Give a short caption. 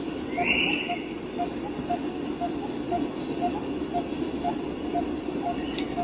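Tropical forest insect chorus.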